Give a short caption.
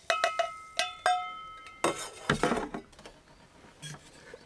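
Liquid poured in several short bursts between stainless steel camp cups, with clinks and knocks of steel cups, lids and bottles, some left ringing.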